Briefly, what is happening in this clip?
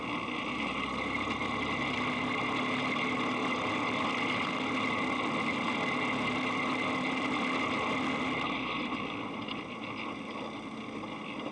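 Dune buggy engine running steadily as the buggy drives along a sandy beach track, heard from on board the buggy.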